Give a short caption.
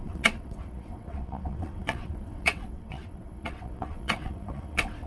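Thick crab curry sauce simmering in a pan.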